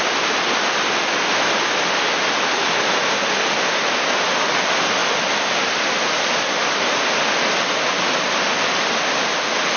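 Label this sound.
dam spillway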